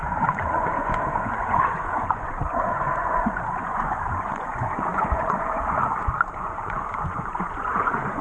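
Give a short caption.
Muffled water sloshing and gurgling heard through an underwater camera, with irregular low thumps.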